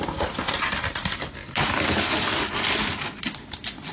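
Foil trading-card packs rustling and crinkling as they are handled, with scattered light taps and clicks, busiest in the middle and thinning out near the end.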